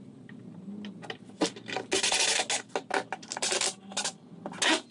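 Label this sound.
cordless drill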